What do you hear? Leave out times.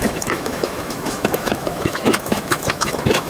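Close-miked eating sounds: frequent small wet clicks and smacks of chewing, and fingers picking at fish and vegetables.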